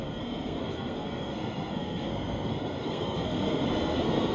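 Ocean surf washing and breaking over shoreline rocks as a steady rushing, swelling louder near the end as a wave breaks.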